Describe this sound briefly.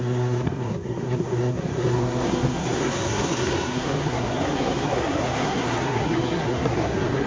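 Diesel-hauled passenger train running, heard from an open carriage window.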